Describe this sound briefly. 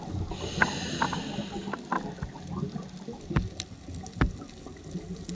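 Scuba regulator breathing underwater.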